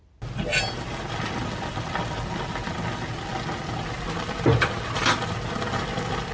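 A pot of water boiling with instant ramen noodles in it, starting about half a second in: steady bubbling, with three sharp knocks against the pot, the loudest about four and a half seconds in.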